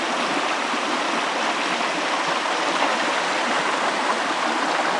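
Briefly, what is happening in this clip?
Small rocky stream rushing and splashing over stones in a shallow cascade, a steady rush of water.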